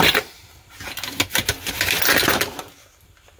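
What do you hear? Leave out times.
Plastic blister-pack padlock packages being handled.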